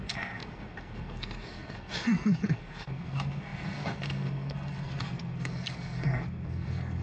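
Eating sounds: a fork scraping and tapping in a plastic takeout bowl, with chewing. Three short, loud, low-pitched sounds come a little before the middle, and a low steady hum runs through the second half.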